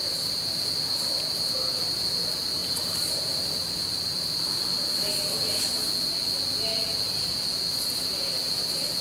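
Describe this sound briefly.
Crickets chirping in a steady, unbroken high-pitched trill.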